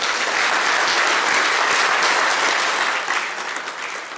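Audience applauding in a lecture hall: a dense round of hand-clapping that swells quickly, holds, and dies away near the end.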